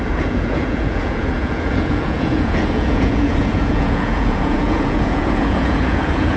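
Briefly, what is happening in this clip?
Two-car Class 158 diesel multiple unit running past on the station tracks.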